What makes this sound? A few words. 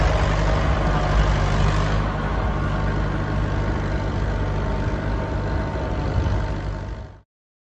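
tractor engine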